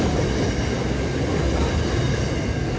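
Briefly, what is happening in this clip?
Double-stack container freight train's wagons rolling past close by: a steady, loud rumble of steel wheels on rail that does not let up.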